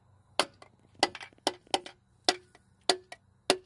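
Butt of a hammer handle tapping a piston down through a ring compressor into a cylinder bore of an International 345 V8 block: about nine sharp taps, roughly two a second, several with a short metallic ring.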